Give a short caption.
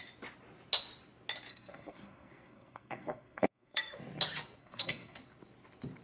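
Toddler's fork tapping and scraping on a plastic high-chair tray: a string of sharp, irregular clicks.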